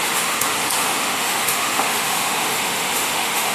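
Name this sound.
eating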